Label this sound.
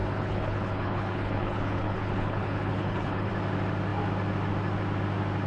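engine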